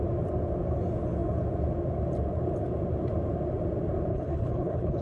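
Steady road and engine noise inside a moving car's cabin: an even low rumble that holds level throughout.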